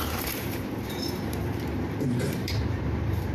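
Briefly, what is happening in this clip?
A few light taps and clinks of a metal spoon against a plate and a glass bowl as puri is torn and chole scooped, over a low steady background hum.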